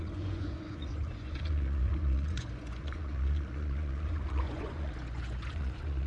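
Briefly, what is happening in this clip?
Shallow creek water running over a rocky riffle, a steady rush with a strong low rumble, with a few faint clicks here and there.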